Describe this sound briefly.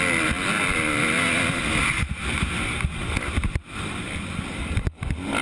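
Motocross dirt bike engine heard through a helmet-mounted camera, revving hard and wavering in pitch as the throttle is worked. The sound dips sharply and briefly several times as the throttle is chopped.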